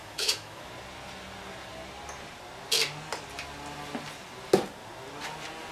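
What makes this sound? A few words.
leaf blower engine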